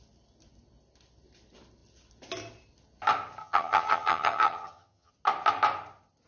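Aluminium idli plates clattering and scraping as they are fitted onto the idli stand's central metal stem. The rattling sets in about two seconds in and comes in quick metallic runs with a ringing edge, with two brief breaks.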